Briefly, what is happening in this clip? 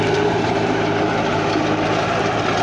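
Captain 283 4WD 28 HP compact tractor engine running steadily under load while it drives a rotavator through the soil, with the tiller churning soil underneath.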